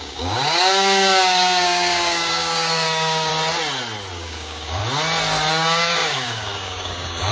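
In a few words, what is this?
chainsaw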